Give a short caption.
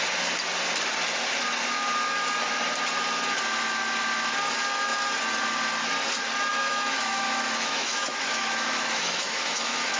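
Tractor diesel engine running under hydraulic load.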